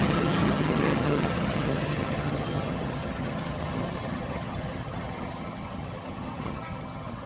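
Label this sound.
train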